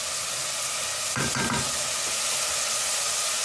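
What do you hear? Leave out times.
Chopped onions sizzling in hot oil in an aluminium pot and being stirred with a wooden spoon.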